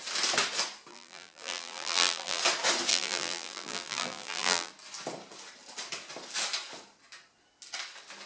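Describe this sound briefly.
Protective foam and plastic packaging being pulled and torn off a bicycle frame: irregular rustling and crinkling that comes and goes in spells, with small knocks of handling.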